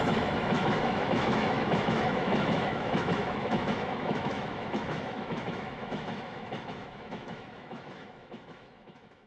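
Train running along the track, its wheels clattering irregularly over rail joints and points; the sound fades out steadily and ends in silence shortly before the end.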